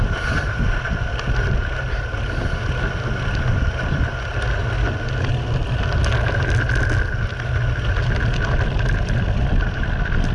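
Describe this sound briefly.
Wind buffeting the camera microphone while moving down a gravel road, with a low rumble from the ride. A steady high whine runs underneath, with a few faint clicks.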